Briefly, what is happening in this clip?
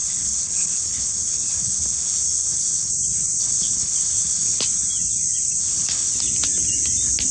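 Steady high buzz of crickets and other insects with a few faint bird chirps.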